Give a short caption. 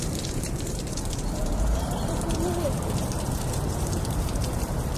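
Meltwater from melting ice running off a building's roof edge and splashing onto the sidewalk, a dense rain-like patter of drops over a steady low rumble.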